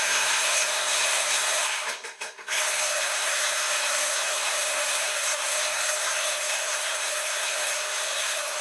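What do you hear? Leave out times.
Small electric blender chopping onions.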